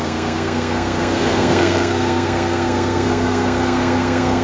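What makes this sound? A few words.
waves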